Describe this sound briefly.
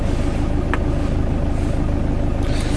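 Mercedes CLC220 CDI's four-cylinder diesel idling steadily while still warming up, heard from inside the cabin. A few light taps of a stylus on a laptop touchscreen come over it.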